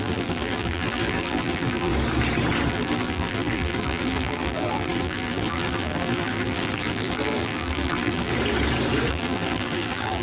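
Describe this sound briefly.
Oil sizzling steadily around several small whole fish frying in a nonstick pan, with a dense scatter of small crackles and pops.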